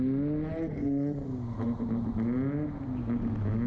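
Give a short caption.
Volvo drift car's engine revving hard and falling back again and again while drifting.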